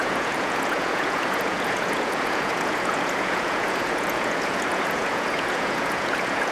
Soundscapes > Nature
River Flowing Over Rocks 2
River flowing over rocks with a trickling water sound in the background. Recorded with a ZOOM H6 and a Sennheiser MKE 600 Shotgun Microphone. Go Create!!!
nature, water, River, waterfall, rapids